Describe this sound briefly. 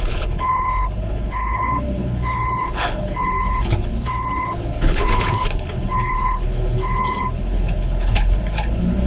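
Heavy earthmoving machine running, heard from inside its cab as a steady low engine rumble. A reversing alarm beeps at an even rate in two runs.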